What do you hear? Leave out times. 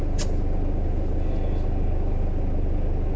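Steady low road and engine rumble of a car being driven in city traffic.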